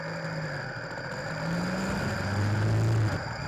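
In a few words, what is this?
motorcycle engine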